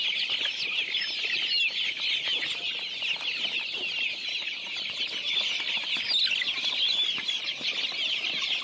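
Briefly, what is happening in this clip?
Large flock of young desi chickens calling together as they feed: a dense, unbroken chorus of short high-pitched calls.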